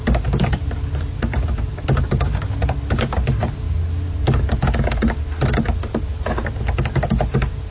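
Typing on a computer keyboard: a run of quick, uneven keystroke clicks, several a second, over a low steady hum.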